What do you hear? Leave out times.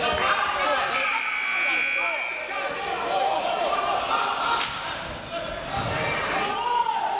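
Overlapping voices of players and spectators echoing in a gymnasium during a stoppage in play.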